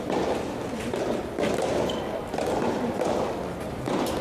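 Soft tennis rally: the soft rubber ball is struck by rackets and bounces on the court, giving a string of sharp pops at uneven intervals, roughly every half second to second.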